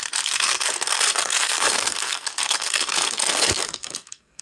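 Packaging of tiny paper clips crinkling and crackling as it is handled, a dense rustle that stops about three and a half seconds in.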